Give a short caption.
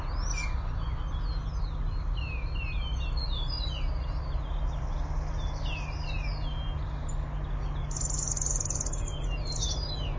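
Small songbirds chirping and singing throughout: many short, quick, falling notes.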